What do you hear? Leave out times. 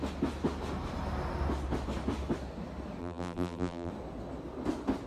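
Greater Anglia Class 755 Stadler FLIRT bi-mode train approaching, passing beneath and running away on an unelectrified line.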